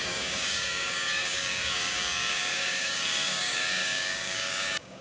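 Electric pet grooming clippers running with a steady buzzing hum while trimming a Bichon Frise's leg, stopping abruptly near the end.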